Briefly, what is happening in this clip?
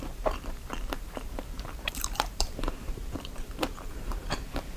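Close-miked biting and chewing of a large green-crusted pastry with a soft purple-and-white filling: a continuous run of crisp crunchy clicks and crackles.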